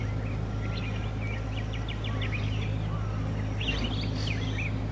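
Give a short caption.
Background birdsong: several small birds chirping and trilling.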